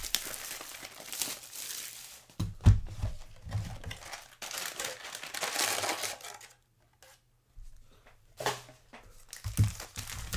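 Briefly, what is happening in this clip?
Plastic wrapping crinkling and tearing as a sealed hobby box of trading cards and its packs are opened by hand, with a few sharp knocks from handling the box.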